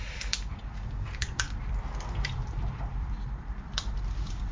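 Assembly grease being worked onto brake parts by hand: faint squishing with scattered small clicks over a low steady hum.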